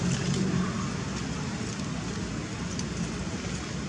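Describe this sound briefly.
Steady low hum and rushing noise of distant road traffic, with a few faint clicks.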